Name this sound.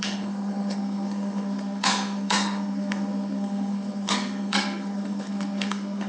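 bird footsteps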